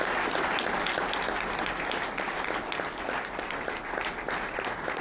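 Audience applauding, many hands clapping at once in a dense, steady round.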